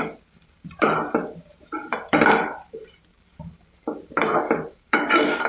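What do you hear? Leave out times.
A spatula scrapes and knocks against a nonstick frying pan as diced boiled potatoes are stirred and tossed with chili powder. The strokes come in quick, irregular runs with a few brief pauses.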